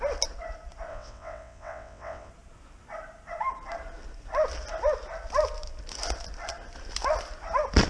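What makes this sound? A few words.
dog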